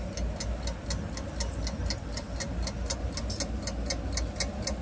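Antique Viner London brass bracket clock with a balance escapement, ticking rapidly and evenly at several ticks a second. The freshly repaired movement is running well.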